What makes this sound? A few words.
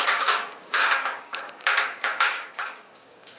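door grille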